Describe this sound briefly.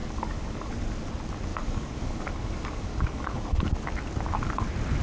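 Pembroke Welsh corgi eating treats off the floor: irregular small crunches, clicks and mouth smacks of chewing and licking.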